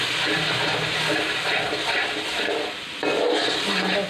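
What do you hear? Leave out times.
A spatula scraping and stirring ground spices and onion-ginger-garlic paste as they fry in hot oil in a metal wok-shaped pan, with a steady sizzle under repeated scraping strokes.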